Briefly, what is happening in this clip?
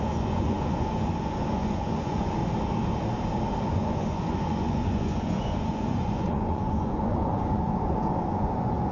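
The cabin of a Kawasaki Heavy Industries C151 metro train running at speed on an elevated track.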